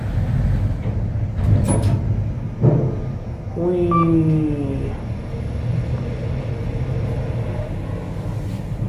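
Kone EcoDisc gearless traction elevator car travelling down: a steady low rumble of the moving cab, with a click about one and a half seconds in, a knock about two and a half seconds in, and a brief falling tone a little past three and a half seconds in.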